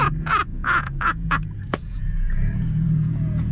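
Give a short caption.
The Audi A6's supercharged V6 engine running steadily while the car stands still.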